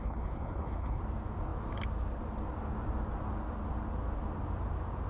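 A steady low rumbling background noise, with one light click about two seconds in.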